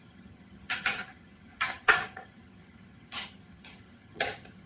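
Hard plastic battery box being handled and fitted onto a metal tripod stand: a scattered series of short clicks and knocks, the loudest about two seconds in.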